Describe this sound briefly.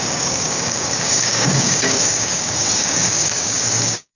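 Steaks and sausages sizzling over a charcoal grill, a steady hiss with scattered faint pops as fat renders and drips onto the coals.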